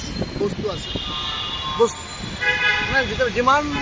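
Vehicle horns honking in street traffic: one held honk about a second in and a second about two and a half seconds in, over steady traffic noise.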